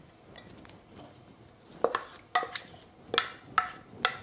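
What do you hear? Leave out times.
A utensil scraping beans out of a pot, knocking against the pot and the steel pan.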